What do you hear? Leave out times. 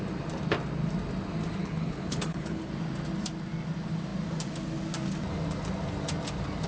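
Oak firewood fire crackling, with scattered sharp pops and snaps over a steady low hum.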